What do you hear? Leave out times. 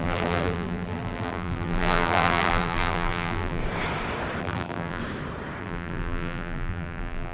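Jet airliner engines passing close by.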